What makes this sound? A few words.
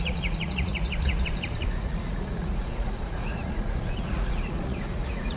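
bird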